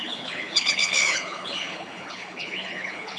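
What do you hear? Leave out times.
Red-wattled lapwing alarm calls.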